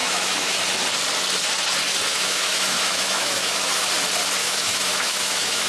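Banana-leaf-wrapped grilled fish (ikan bakar) sizzling steadily on a hot flat griddle, with a steady low hum underneath.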